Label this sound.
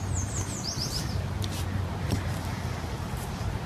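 mattock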